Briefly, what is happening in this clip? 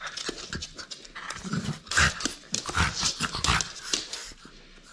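French bulldog breathing hard in irregular noisy gusts while tugging on a rubber ring toy.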